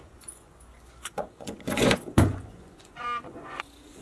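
Keys jangling and the trunk of a Subaru Impreza being unlatched and opened, with a loud knock about two seconds in and another just after, then a short squeak a little after three seconds as a bag is handled in the trunk.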